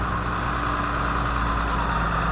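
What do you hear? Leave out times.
1992 GMC TopKick dump truck's engine running steadily while its hydraulic hoist raises the dump body.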